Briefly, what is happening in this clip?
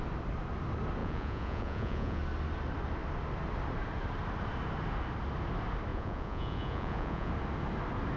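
Steady road noise of a motor scooter riding through busy city traffic: its small engine, tyres and surrounding vehicles blend into one continuous sound, with wind on the microphone. A few brief higher-pitched sounds from the traffic come through now and then.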